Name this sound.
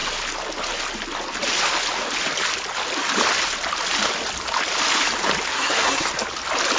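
stream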